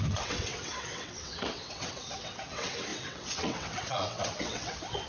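Domestic pigeons flapping their wings in short flurries as they flutter down to and around a hand offering feed, the loudest flurry a little after halfway.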